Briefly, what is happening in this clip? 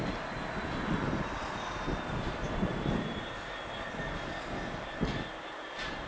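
GBRf Class 66 diesel locomotive moving slowly as a light engine, its two-stroke V12 diesel engine running with an uneven low pulsing.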